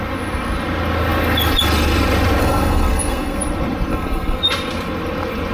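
A vehicle passing on the street, its noise swelling to a peak about one and a half seconds in and then slowly fading, with a sharp click at the loudest point and a few light clicks near the end.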